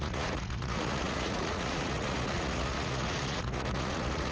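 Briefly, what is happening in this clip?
Demolition derby cars' engines running hard, with heavy wind buffeting the microphone; the sound stays close to full level and overloaded.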